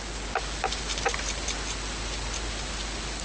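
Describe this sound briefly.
Long-eared hedgehog eating mealworms from a dish: irregular small crisp clicks and crunches of chewing, with a few louder sharp clicks now and then.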